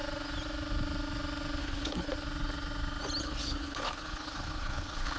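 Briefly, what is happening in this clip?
Wind rumbling on the microphone.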